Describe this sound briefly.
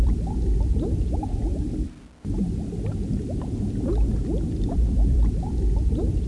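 Underwater bubbling and gurgling ambience, low in pitch with a crackling texture.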